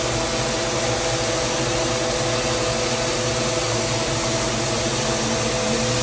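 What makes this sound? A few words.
turboprop engine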